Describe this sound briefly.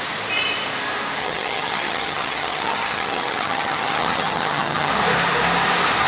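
Steady rain falling on a wet street, with cars and a motorcycle driving past, their tyres hissing through the water on the road.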